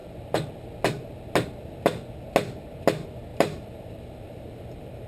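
A dead-blow hammer gently tapping on a pipe nipple, driving a new ball bearing onto a Shopsmith 10ER quill spindle. There are eight even taps, about two a second, that stop just under three and a half seconds in.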